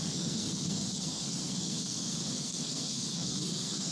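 Steady outdoor storm ambience: wind moving through the trees, with a low continuous rumble underneath and a steady high hiss on top.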